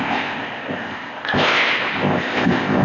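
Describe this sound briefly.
Hockey play on the ice.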